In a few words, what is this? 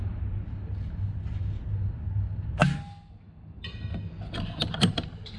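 air rifle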